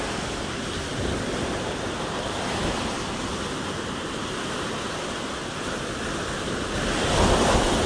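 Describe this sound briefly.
Surf on a sandy beach.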